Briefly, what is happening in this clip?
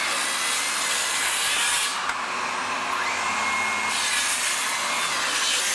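Flex 24V brushless inline circular saw making repeated crosscuts through 2x12 lumber. Its motor whine sags under load during each cut and recovers between cuts, over a steady hum from a shop vacuum on the dust port.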